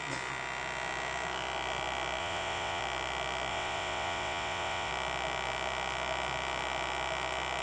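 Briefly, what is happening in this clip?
Steady electrical hum from running equipment.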